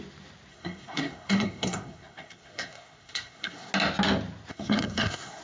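Irregular clicks and knocks of a screwdriver and gloved hands working at a washing machine's top panel, with the loudest pair of knocks about three and a half seconds in.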